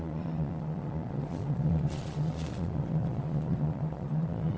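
Car cabin noise while driving at highway speed: a steady low hum of engine and tyres on the road, with a brief hiss about two seconds in.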